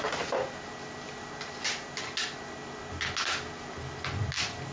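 Handling noise from a smartphone: scattered sharp plastic clicks and taps, about a dozen, with a few soft low bumps in the second half.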